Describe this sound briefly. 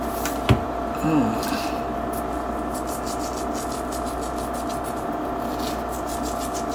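Hand-twisted salt grinder grinding salt over halved acorn squash, a fine rapid rasping, over a steady electrical hum.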